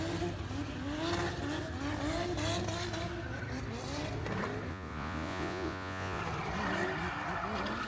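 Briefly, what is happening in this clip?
Drift cars' engines revving hard, their pitch climbing and dropping over and over as the cars are held sideways, with tyres squealing and skidding as they slide.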